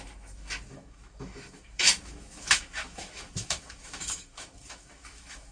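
Handling noise from electrical wires being pulled and routed along a bus ceiling: a few sharp clicks and rustles at irregular intervals, the loudest two about a second apart, over a low steady hum.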